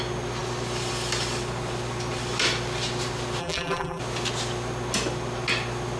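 Cleaning rod being worked through a rifle bore, giving several sharp clicks and taps of the rod against the gun, the loudest about two and a half seconds in, over a steady background hum.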